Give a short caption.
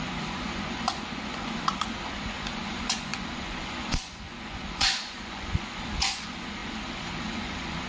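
Moulded case circuit breaker's spring-loaded mechanism snapping over as it is worked by hand: about eight sharp, loud clicks at irregular intervals.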